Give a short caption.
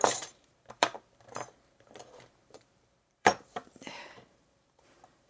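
Irregular small metallic clicks, clinks and rattles as a padlock's brass core, key still in it, is handled on a work mat and prodded with tweezers.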